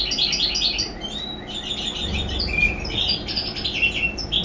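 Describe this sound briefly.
Pine grosbeaks chirping and warbling as the male courts the female.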